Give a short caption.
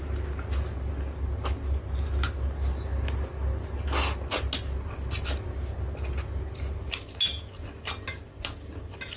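Close-miked chewing of a person eating rice by hand, with many short wet clicks and smacks at irregular intervals, over a steady low hum.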